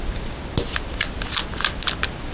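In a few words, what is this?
nail buffer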